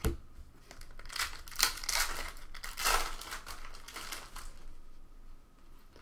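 Foil trading-card pack wrapper crinkling as it is opened by hand, loudest for about three seconds in the middle and then dying away. A short knock comes about a third of a second in.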